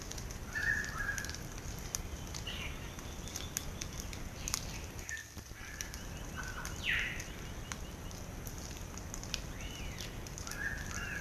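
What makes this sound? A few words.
bird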